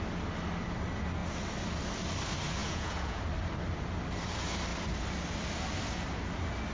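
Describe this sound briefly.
Truck assembly-plant noise: a steady low machinery hum.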